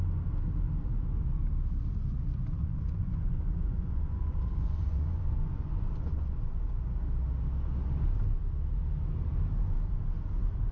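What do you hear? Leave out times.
Renault Trafic van driving, heard from inside the cab: a steady engine and road rumble.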